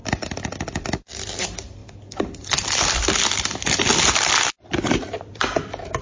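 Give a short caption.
Hands tearing open and crinkling plastic and foil toy packaging.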